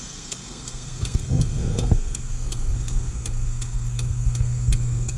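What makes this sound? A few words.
car electrics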